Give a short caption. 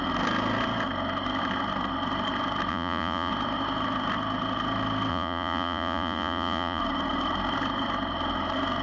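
ATV engine running steadily while the quad is ridden along a dirt trail. The engine note shifts with the throttle.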